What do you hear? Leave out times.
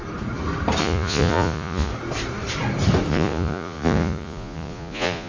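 Doors between the carriages of a suburban electric train opening and banging shut as someone walks through the gangway.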